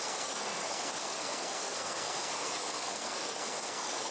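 Heavy tropical rain drumming on corrugated metal roofs and a wet yard, with runoff pouring off the roof edges: a loud, steady, even hiss.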